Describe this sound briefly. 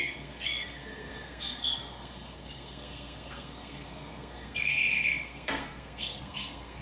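Small birds chirping in short repeated calls, with a few sharp clicks among them.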